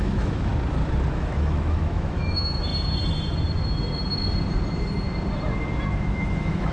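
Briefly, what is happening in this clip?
Downtown street traffic: a heavy vehicle's engine rumbling close by.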